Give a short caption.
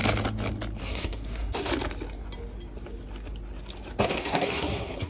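Paper takeaway bag crinkling and rustling as it is handled and opened, in two long stretches.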